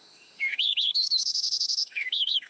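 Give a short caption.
Sparrow calls.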